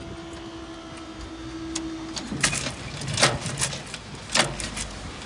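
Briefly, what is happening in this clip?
Level crossing barrier mechanism.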